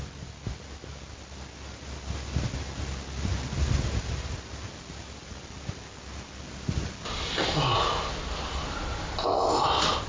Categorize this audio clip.
Sound effects > Human sounds and actions